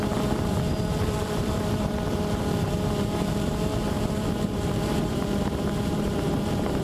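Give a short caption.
DJI Phantom 2 quadcopter's four motors and propellers running steadily while it hovers, a buzzing hum of several tones that drift slightly in pitch. Heard through the onboard GoPro's microphone, with heavy wind rumble over it.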